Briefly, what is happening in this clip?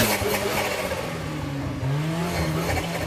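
Small off-road 4x4's engine revving up and down repeatedly while crawling over rough ground.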